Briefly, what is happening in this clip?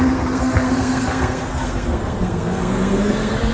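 Car engine at full throttle accelerating down a drag strip.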